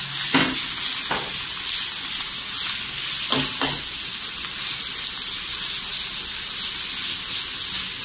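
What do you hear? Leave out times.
Julienned carrots and sliced garlic sizzling in a hot wok, steadily hissing, while a wooden spatula stirs them, knocking against the pan now and then.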